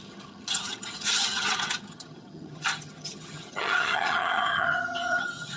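A rooster crows once, a drawn-out call starting about four seconds in and lasting about a second and a half. Before it come a few short noisy scraps and a single sharp click.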